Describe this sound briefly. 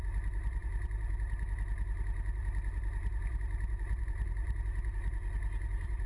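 Side-by-side UTV's engine idling steadily while parked, heard from on board the vehicle.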